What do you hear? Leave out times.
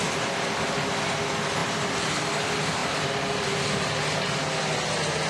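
A work train's flatcars loaded with concrete railroad ties rolling slowly past close by.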